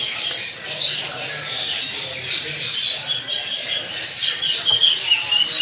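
Many small birds chirping and twittering at once, short overlapping high calls, with a few louder clear whistled notes around five seconds in.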